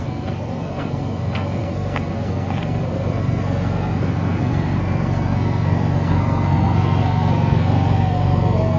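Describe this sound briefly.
A motor running steadily with a low hum, over the rush of a fast-flowing creek.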